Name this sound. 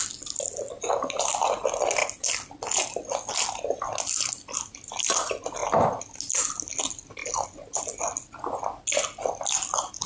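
chewing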